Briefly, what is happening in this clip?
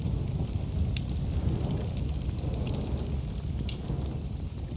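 A cremation fire burning: scattered crackles and pops over a steady low rumble of flames.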